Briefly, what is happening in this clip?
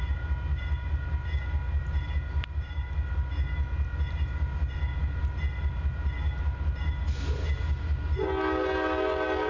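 Diesel freight locomotive running with a steady, deep throbbing rumble as it nears and passes, sounding its multi-note air horn.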